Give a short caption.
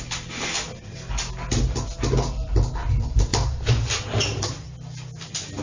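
Dog whimpering inside a shower stall, with repeated scratching and knocking against the glass shower door.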